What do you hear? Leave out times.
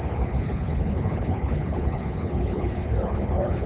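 Steady, high-pitched chorus of summer insects, swelling and easing slowly, over a faint low background rumble; no dog barking is heard.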